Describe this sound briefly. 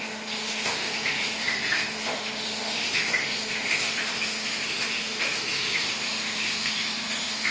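Food frying in hot oil in a pan, a steady sizzle with scattered crackles and pops, over a steady low hum.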